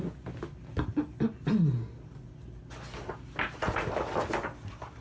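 A hardcover picture book being opened and its pages turned: paper rustling and flapping with small knocks, busiest in the second half. A brief falling hum of voice comes about two seconds in.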